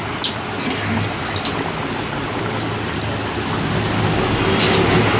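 Rice vadas deep-frying in hot oil in a steel kadai: a steady sizzle with scattered crackling pops, growing louder toward the end as the dough balls are dropped in one by one.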